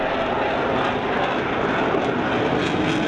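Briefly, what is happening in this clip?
Loud, steady engine noise of a military aircraft in flight.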